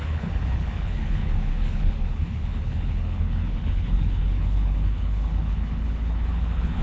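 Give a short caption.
Car driving along a wet city street: a steady low rumble of engine and tyres with a hiss of tyres on the wet road and surrounding traffic.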